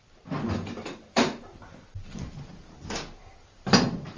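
Cast-iron wood-burning stove being stoked: a handful of sharp metal knocks and clanks as the firebox door is opened and wood is pushed into the fire, the sharpest about one and a half seconds in and again about four seconds in.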